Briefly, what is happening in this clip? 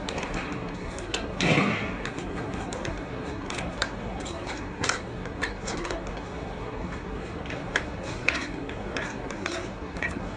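Raw crab being eaten by hand: scattered small cracks and clicks of the shell being broken and pulled apart, with chewing and sucking at the meat.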